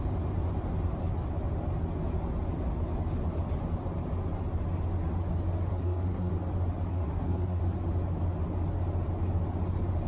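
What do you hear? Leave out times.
City bus engine running with a steady low drone, heard from inside the bus cabin.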